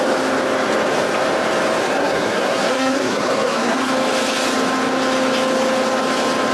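A fishing boat under way at sea: a steady engine hum mixed with the rushing noise of wind and waves along the hull.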